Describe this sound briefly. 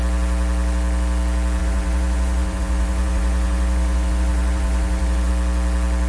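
Steady electrical mains hum on a blank recording: a deep, unchanging drone with a buzzy row of overtones above it, typical of a ground loop or hum in the capture chain.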